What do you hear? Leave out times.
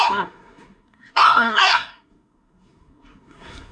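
Shiba Inu puppy giving short, high-pitched yips and whines in small clusters, some in quick pairs, while playing. Stretches of rough scuffling noise come in between.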